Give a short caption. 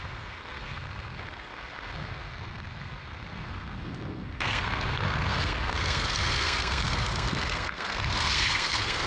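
Gusty wind rumbling and buffeting the microphone over a steady hiss of rain and wind, with the background changing abruptly a few times.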